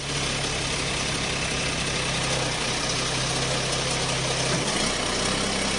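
Dump truck's diesel engine running with the PTO-driven hydraulic pump engaged to raise the loaded dump box. It is a steady drone whose note shifts about four and a half seconds in.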